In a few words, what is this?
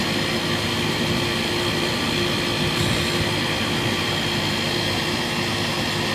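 machine hum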